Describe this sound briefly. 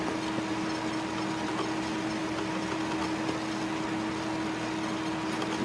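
Steady machine hum with one constant low tone and a faint even hiss.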